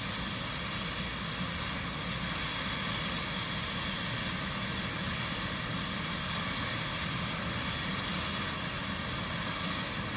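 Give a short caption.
Turbine helicopter warming up on the ground after engine start: a steady turbine whine with the main rotor turning, holding the same pitch and level throughout.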